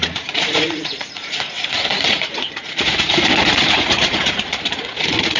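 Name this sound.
pigeon wings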